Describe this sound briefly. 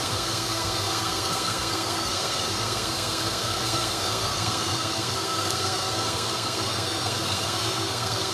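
Besan-and-onion pakoras deep-frying in hot oil: a steady sizzle, with a steady hum underneath.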